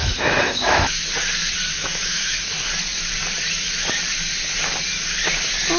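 Steady high-pitched hiss of summer forest ambience on a mountain trail, with a few faint taps.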